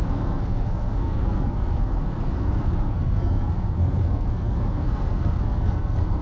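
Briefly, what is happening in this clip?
Steady low rumble of a car driving along a road: tyre and engine noise that holds an even level with no breaks.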